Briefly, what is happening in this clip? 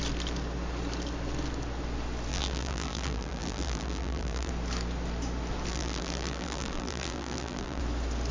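Kitchen food-prep handling sounds: irregular rustling, crinkling and light clatter over a steady low hum.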